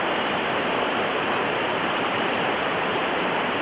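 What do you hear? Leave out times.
Whitewater river rapids rushing steadily, an even, unbroken rush of water.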